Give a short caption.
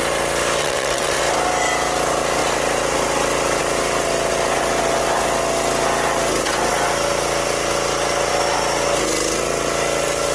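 Small gas engine of a YardMax 25-ton log splitter running steadily while maple rounds are split, with a few sharp cracks as the wood gives way.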